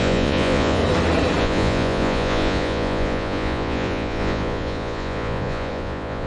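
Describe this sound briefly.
Norfolk Southern double-stack intermodal train rolling past, its steel wheels running on the rails with a faint squealing tone.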